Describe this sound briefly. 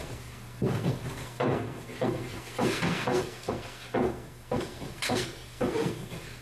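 Irregular metal clicks, rattles and knocks of a single-point sling harness being unclipped and taken off an AR-15 rifle.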